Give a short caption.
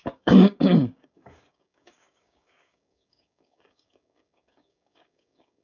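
Close-up eating sounds: chewing and crunching of crisp fried bread, with a metal spoon clinking against a glass bowl a few times, each clink ringing briefly.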